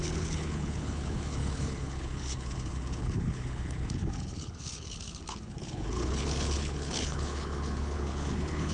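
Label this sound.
scooter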